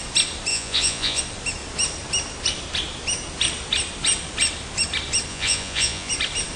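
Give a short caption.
Three-toed woodpecker calls.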